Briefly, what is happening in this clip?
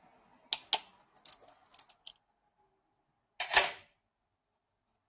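Light clicks and taps of a small hand tool working at the wiring and connectors on the exposed valve body of a 5L40E automatic transmission.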